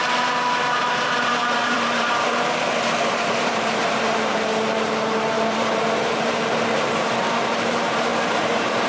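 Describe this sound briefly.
Claas Jaguar 970 self-propelled forage harvester running under load, chopping standing maize with an Orbis rotary header.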